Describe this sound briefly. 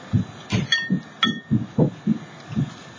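Soft, irregular taps and thumps of hands and a crayon working on paper at a craft table.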